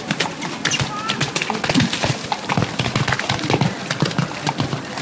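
Hoofbeats of a ridden horse cantering on a wet sand arena, a run of dull thuds that is loudest about two seconds in.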